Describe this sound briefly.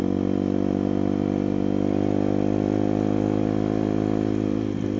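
Sinnis Blade trail motorcycle's engine running as the bike is ridden along, heard from the rider's helmet.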